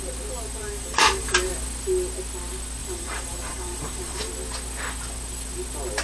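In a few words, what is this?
staple gun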